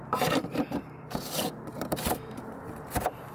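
Plastic deck-hatch lid of a kayak's dry storage being set on its ring and twisted shut: several short plastic scrapes and rubs.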